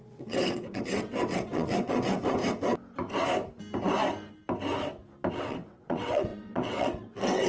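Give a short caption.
A round rasp scraping back and forth across a zebrawood plane-tote blank to shape its curves.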